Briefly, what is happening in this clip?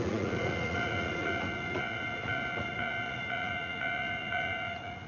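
Ohmi Railway electric train pulling out, its running noise fading as it goes.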